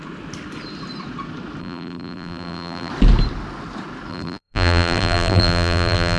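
Steady outdoor background noise broken by one loud knock about halfway through. After a momentary dropout, a louder steady low hum follows, a car's engine running.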